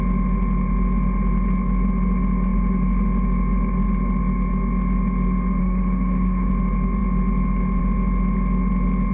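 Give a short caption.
Towing motorboat's engine running steadily at speed, a constant drone with a thin steady whine above it, over the rush of water.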